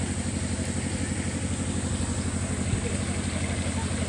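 A combustion engine running steadily at a constant speed, with a rapid, even low throb.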